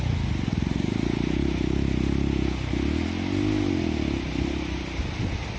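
Road motorcycle engine running as the bike is ridden slowly over rough, rocky ground. Its pitch rises and falls about three seconds in as the throttle is worked, and the sound grows rougher and a little fainter near the end.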